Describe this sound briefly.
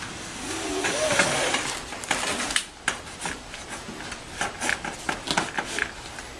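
Folding-kayak washboard being slid along the rope channel at the edge of the hull skin.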